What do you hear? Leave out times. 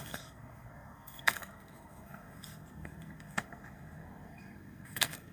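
Large citrus fruits dropped one by one into a plastic crate, each landing as a short sharp knock against the crate and the other fruit.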